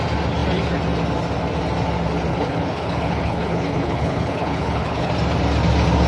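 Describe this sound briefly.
Stainless-steel intestine cutting and washing machine running steadily: a constant motor hum with water spraying and splashing through the machine.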